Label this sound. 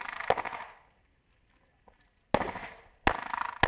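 gunshot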